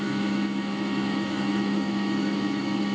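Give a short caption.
Rolls-Royce RB211-535E4B turbofan of a Boeing 757-300 running steadily at climb power, heard from inside the cabin: a strong low hum with a comb of steady higher tones, the engine's buzz-saw drone.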